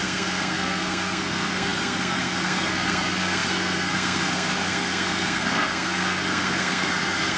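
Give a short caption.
Heavy diesel engine of road-construction machinery running steadily at a constant speed.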